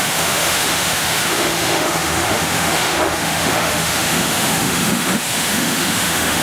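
Pressure washer wand blasting a high-pressure jet of water onto wet pavement and a truck's body: a steady hiss and spray, with a steady low hum underneath.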